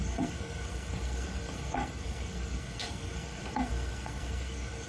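Adobo of chicken feet and livers simmering in a wok: a low steady sizzle of bubbling sauce, with four sharp pops spread through it.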